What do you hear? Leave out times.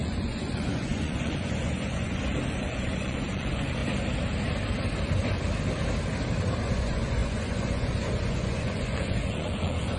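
Stone crushing and screening plant running: a steady, unbroken din of machinery and stone moving on its conveyors.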